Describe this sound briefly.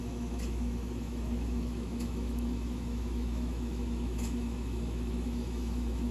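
A steady low machine hum of kitchen appliances.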